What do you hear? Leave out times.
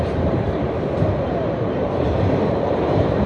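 New York City Subway 3 train running steadily along the track: a continuous rumble of wheels on rail with a steady hum over it.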